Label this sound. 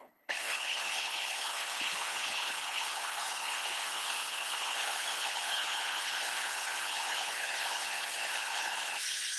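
belt sander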